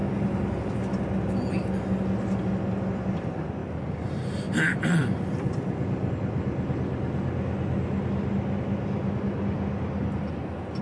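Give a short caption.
Heavy goods lorry's diesel engine running on the move, a steady hum whose pitch rises and falls as the revs change.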